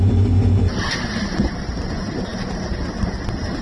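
A train running, heard from on board: a loud, pulsing low rumble of wind buffeting the microphone, which cuts off about a second in to a quieter, steady running rumble of the train.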